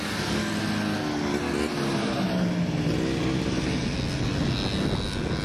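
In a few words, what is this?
snowmobile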